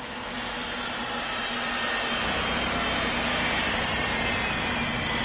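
Propeller biplane engine droning as it flies past, growing louder toward the middle and cutting off suddenly near the end.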